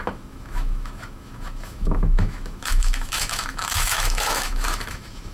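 Foil wrapper of a 2018 Panini Diamond Kings trading-card pack being torn open and crinkled, a dense crackling that starts about two and a half seconds in and lasts about two seconds, after lighter handling sounds.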